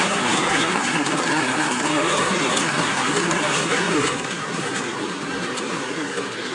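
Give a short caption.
New Holland T6.175 tractor's six-cylinder diesel running under load, driving a New Holland BB940 large square baler, with a steady hum and fine rapid clatter from the working baler.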